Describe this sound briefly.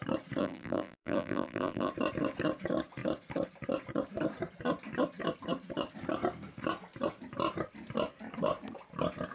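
Pigs grunting.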